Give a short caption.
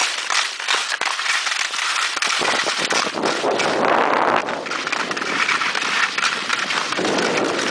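Continuous scraping and rushing of a sled sliding fast over packed snow and ice, with wind buffeting the microphone in gusts.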